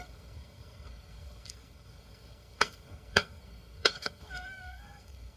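Metal spoon clinking on a ceramic plate while scooping rice: a few sharp clicks about three to four seconds in, over low room noise, then a short faint tone.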